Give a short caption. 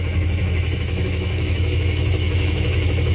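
Small motor of a homemade toy helicopter running steadily, spinning its plastic rotor, with a steady low hum.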